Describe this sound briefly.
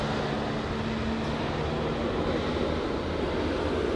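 Engine noise from passing vehicles over a steady background din.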